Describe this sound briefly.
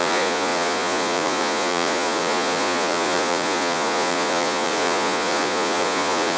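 Waterfall pouring down a rock chute into a pool.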